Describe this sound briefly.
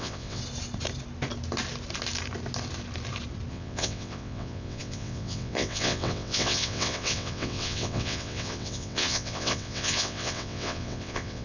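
Blocks of dyed gym chalk crushed and crumbled in bare hands: a continuous dry crunching and crumbling, broken by several sharp snaps as pieces crack apart.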